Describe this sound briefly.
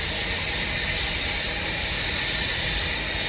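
Steady outdoor background: a continuous low rumble under a steady high buzz, with a few faint short chirps.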